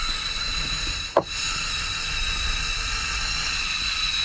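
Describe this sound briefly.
Small electric motor and gear drive of a LEGO Technic tracked vehicle running with a steady high whine.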